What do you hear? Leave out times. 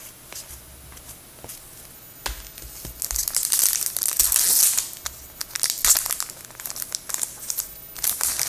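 Foil hockey card pack wrappers being torn open and crinkled by hand, in several bursts of tearing and rustling with quieter pauses between.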